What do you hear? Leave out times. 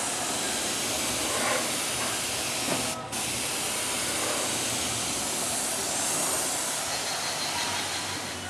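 Compressed-air gravity-feed paint spray gun hissing steadily as it sprays paint.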